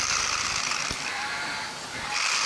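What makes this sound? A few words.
toy train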